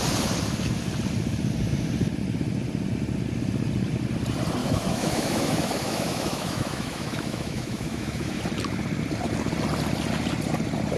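Small waves washing and breaking over a sandy shoreline, with wind rumbling on the microphone.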